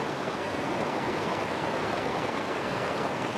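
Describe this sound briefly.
Shallow river rapids rushing over rocks close to the microphone: a steady, loud, unbroken roar of running water.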